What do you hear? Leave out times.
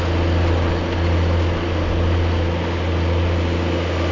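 Case IH 535 HD Steiger articulated four-wheel-drive tractor's diesel engine running steadily under load while pulling a vertical tillage tool.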